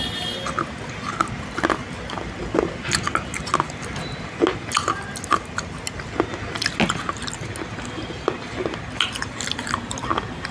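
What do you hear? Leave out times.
Close-up biting and chewing of pieces of a fired-clay surai (water pot) coated in red clay paste.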